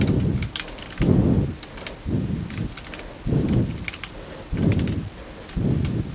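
Computer keyboard typing: a faint run of quick key clicks as a line of code is typed, with several dull low thumps about once a second among them.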